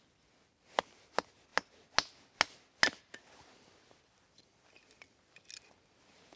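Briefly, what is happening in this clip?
Kindling being split with a blade on a tree stump: a string of sharp, irregular wooden chops and cracks, several coming in quick pairs.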